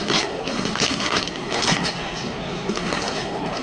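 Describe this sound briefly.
Scissors snipping into a parcel's wrapping and the wrapping crinkling as the parcel is cut open and handled, with scattered sharp clicks.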